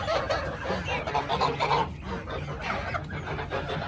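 A crowd of young geese penned behind wire calling over one another, many voices at once, with a brief lull about two seconds in; the birds are shut in and eager to come out.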